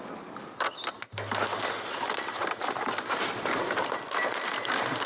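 Rustling and small clicks of a grapevine cane being handled and bent along the trellis wire during winter pruning, with one sharp snap about a second in.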